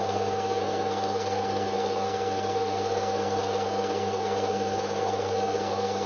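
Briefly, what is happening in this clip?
A film projector running: a steady mechanical whir and hum over a constant hiss.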